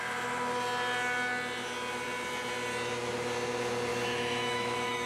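Jointer running with a steady whine and hiss as a board's edge is fed across the cutterhead, squaring the edge to the face.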